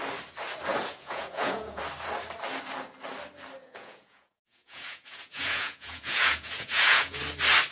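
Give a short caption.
Long-handled stiff-bristled brush scrubbing a wet, muddy rug in rapid back-and-forth strokes.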